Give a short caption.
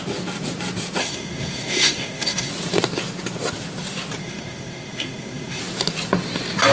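Hands handling paper card and small craft tools on a cutting mat: scattered taps, clicks and paper rustles.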